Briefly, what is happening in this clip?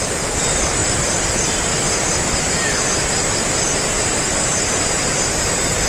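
Insects trilling in a steady high-pitched chorus with a fine pulsing texture, over a faint even hiss.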